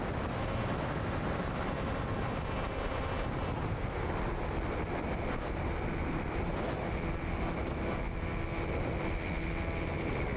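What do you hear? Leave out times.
Wind rushing over the microphone of a camera on board an RC flying wing in flight, with the faint whine of its motor and propeller, which steps up and down in pitch now and then with the throttle.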